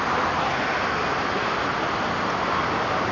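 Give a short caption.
Steady, even outdoor beach ambience with no distinct events: a constant wash of noise.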